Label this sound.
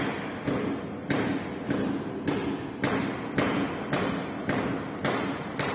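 knocking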